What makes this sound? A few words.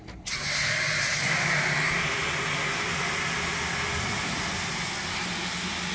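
water hose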